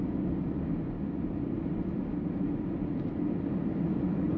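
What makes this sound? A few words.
vehicle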